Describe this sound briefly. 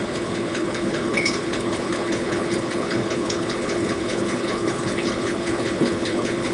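Pin-honing machine running with a steady hum while a piston's wrist-pin bore is worked back and forth over the spinning honing mandrel, honing the bore out so the wrist pin will fit. A few sharp metallic clinks sound along the way, two of them louder.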